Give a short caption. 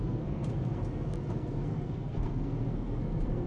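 Tractor engine running steadily under load, heard from inside the cab as a low, even drone, with frequent light clicks and knocks over it.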